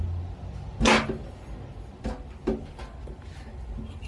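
A sharp clack about a second in, then a few lighter knocks, as a snare drum is worked loose from the basket of its stand.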